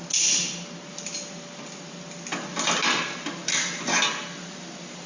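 Sheet-metal repair panel being handled and test-fitted against the car body: a sharp metallic clank about a third of a second in, then a cluster of scraping, rattling knocks around three to four seconds in, over a steady low hum.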